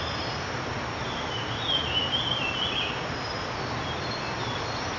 種瓜坑, 埔里鎮桃米里 - In the woods
Birds singing, In the woods, Sound streams
Zoom H2n MS+XY
Nantou County, Taiwan, 28 April 2016